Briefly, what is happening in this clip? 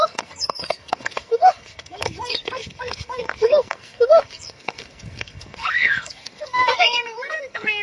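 Baby otters calling: a steady run of short, high squeaks and chirps.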